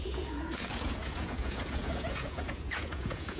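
Domestic pigeons in a wire-mesh loft cooing faintly, with a short flutter of wings about half a second in.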